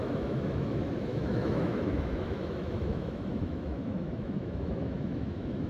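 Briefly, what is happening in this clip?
Wind buffeting the microphone.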